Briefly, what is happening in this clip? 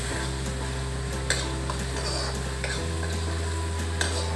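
A spoon stirring a tomato, green chilli and chana dal tadka sizzling in oil in a kadhai, with the spoon scraping the pan and a few sharp clinks against it.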